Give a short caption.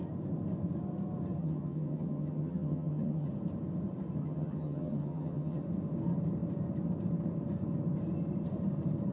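Car driving at steady speed on an asphalt country road, heard from inside the cabin: a constant low rumble of engine and tyre noise.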